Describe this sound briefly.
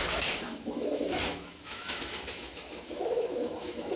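Several domestic pigeons cooing, low warbling coos overlapping almost without a break, in a small room. A few short, louder swishing sounds cut in along the way.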